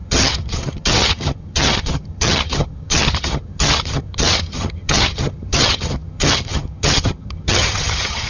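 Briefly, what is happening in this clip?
Slime being worked.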